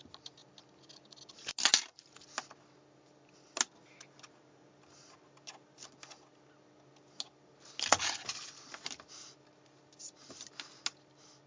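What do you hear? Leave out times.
Scattered clicks, taps and short scratches of a steel rule and a marking tool being handled and drawn across a plastic sheet on a workbench.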